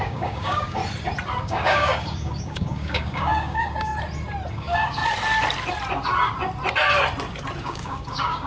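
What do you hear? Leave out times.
Chickens clucking and calling over and over, with occasional sharp clicks.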